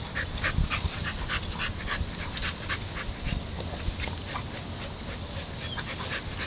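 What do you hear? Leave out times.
A dog snuffling and panting in many short, irregular bursts as it noses a brick through loose dirt.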